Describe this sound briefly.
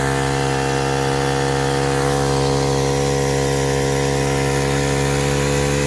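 Small petrol engine of a backpack engine spray pump running at a steady speed, driving the pump while the turbo spray gun throws a long jet of water. The engine note holds one unchanging pitch, with a hiss of spray and engine noise over it.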